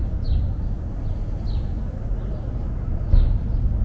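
A songbird repeating a short falling chirp about once a second, over a steady low street rumble.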